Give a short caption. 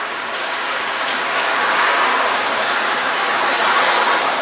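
City street traffic: cars and trucks passing, the noise swelling and fading as each goes by, with a brief hiss typical of a heavy vehicle's air brakes.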